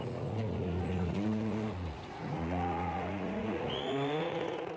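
Rally car engine revving hard through a bend: the note holds, drops about two seconds in, then climbs steadily as the car accelerates away.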